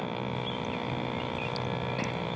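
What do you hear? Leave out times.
A faint steady hum of several held tones.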